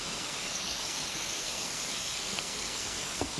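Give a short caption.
Steady rushing of a small waterfall pouring over a sandbag-and-rock weir into a shallow river, with a few light knocks early on.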